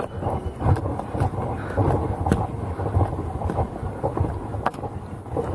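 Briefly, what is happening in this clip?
A hiker's footsteps on a dirt trail with irregular scuffs and knocks, picked up by a chest-mounted camera, over a steady rumble of clothing rubbing and wind on the microphone.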